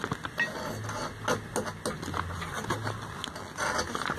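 Paper catalog pages being handled and turned: scattered light ticks and rustles at irregular intervals.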